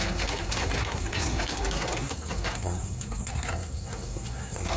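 Tank water sloshing and splashing irregularly as hands and a plastic fish bag are worked in it to let the fish out.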